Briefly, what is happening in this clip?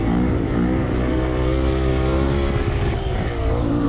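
Honda CRF250X single-cylinder four-stroke dirt bike engine running under way, its pitch rising and falling over and over as the throttle opens and closes and gears change.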